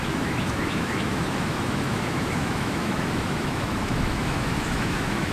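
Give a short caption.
Outdoor ambience: steady wind noise.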